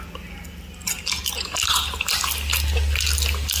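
A person chewing a mouthful of firm, not mushy elai (Durio kutejensis) fruit flesh, with soft irregular wet mouth clicks and smacks starting about a second in.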